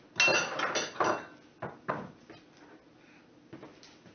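Dishes and utensils clattering as they are moved about and set down in a kitchen. A busy run of knocks comes in the first second or so, then a few single knocks.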